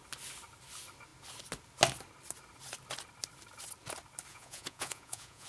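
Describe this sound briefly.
Vinyl LP cardboard jackets being flipped through and handled: sleeves sliding and rustling against each other, with many sharp knocks and clicks.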